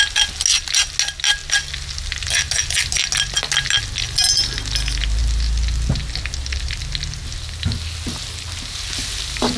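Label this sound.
wok frying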